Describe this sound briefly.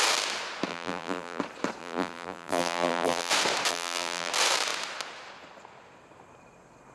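Brothers Pyrotechnics 'Shazam' firework cake firing: dense, rapid crackling and popping of bursting shells.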